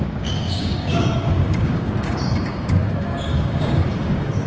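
Many rubber-soled court shoes pounding and squeaking on a hardwood squash court floor as a crowd of players runs and turns, with frequent short, high squeaks over a constant patter of thuds.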